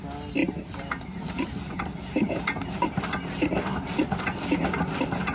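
Single-cylinder stationary diesel engine and its belt-driven water pump turning over slowly, with a regular knock about twice a second over a steady hum, growing louder as the engine picks up.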